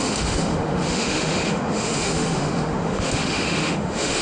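Heavy breathing through the nose close to the microphone, a rhythm of about one breath-sound a second, over a low steady rumble; a small click about three seconds in.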